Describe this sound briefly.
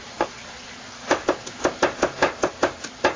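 Kitchen utensils tapping and clinking.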